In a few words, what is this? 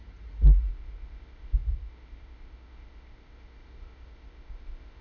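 desk knock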